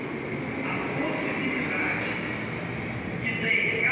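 A man preaching in Portuguese through a handheld microphone and PA loudspeakers, his amplified voice indistinct, with a steady rumbling noise beneath it.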